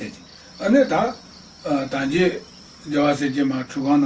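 A man speaking in short phrases with pauses between them, over a steady high-pitched tone.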